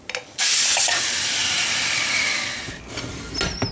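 Stainless-steel pressure cooker venting its remaining steam pressure: a sudden loud hiss about half a second in that eases after half a second, runs on steadily and dies away around three seconds in. Then a few sharp clicks and a brief high squeal as the lid is unlocked.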